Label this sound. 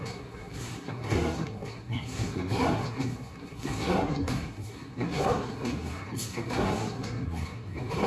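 stationary engine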